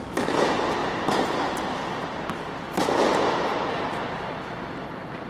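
Tennis ball struck hard by a racket on a serve, then a second, louder racket strike about two and a half seconds later, each hit ringing on in the long echo of an indoor air-dome tennis hall. A fainter knock of the ball landing falls between them.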